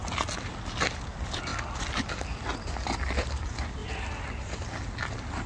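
Footsteps crunching on gravel and dirt at a walking pace, irregular short crunches over a low rumble of wind and handling on the phone microphone.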